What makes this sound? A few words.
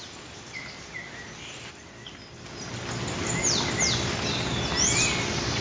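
bird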